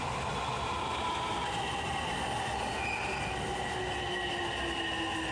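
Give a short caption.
JR West 225-series 100-subseries electric train approaching and braking to a stop. A rumble of wheels on rail grows slowly.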